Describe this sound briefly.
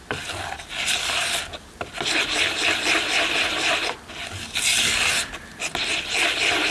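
Silicone spatula stirring and scraping a liquid chocolate and egg mixture around a mixing bowl.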